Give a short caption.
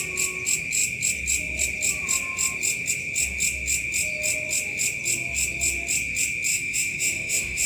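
Night insects calling in the countryside.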